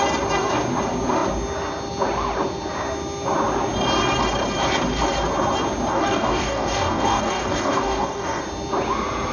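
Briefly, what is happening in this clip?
CNC router spindle running with a steady high whine while its small router bit cuts into a wooden board, with the rasping of wood being machined throughout.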